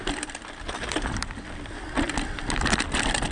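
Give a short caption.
Mountain bike rolling over a rough dirt and stone trail, heard close up from the rider's camera.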